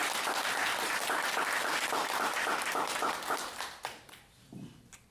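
Audience applauding, a dense patter of many hands clapping that dies away about three and a half seconds in, followed by a few stray claps.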